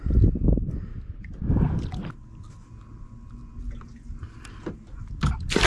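Water splashing as a small hooked catfish thrashes at the side of a boat, with a loud splash near the end as it is unhooked over the water. Dull low thumps come about half a second and one and a half seconds in.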